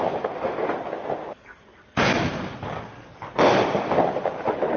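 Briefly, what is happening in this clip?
Five-ball Roman candles firing one shot after another. Each shot is a launch pop.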